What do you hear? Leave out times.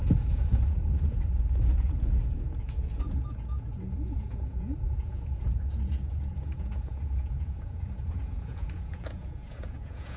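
Low rumble of a moving road vehicle heard from inside its cabin.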